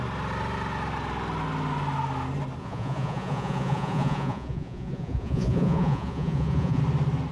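Dodge Challenger's engine held at high revs during a burnout, its rear tyres spinning on the pavement with the traction control switched off. The revs dip about two thirds of the way in, then rise again and hold, loudest near the end.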